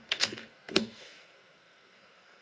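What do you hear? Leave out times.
Scoped Springfield Armory 2020 Rimfire bolt-action rifle firing .22LR.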